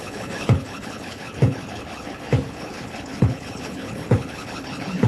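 Batching-plant conveyor belt running under a sand hopper as wet sand feeds onto it, a steady machinery hum with a regular low thump about once a second.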